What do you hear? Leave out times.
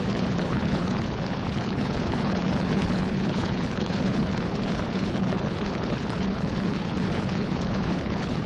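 Light single-engine propeller airplane on final approach: a steady engine and propeller drone with a low hum, mixed with rushing wind.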